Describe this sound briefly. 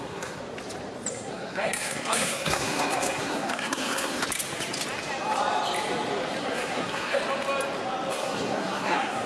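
Foil fencing: many sharp clicks of blades meeting and knocks of shoes stamping on the piste, under a steady murmur of voices in a large, echoing hall.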